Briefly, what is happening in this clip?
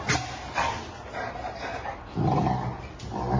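Dog growling in several short, rough rumbles.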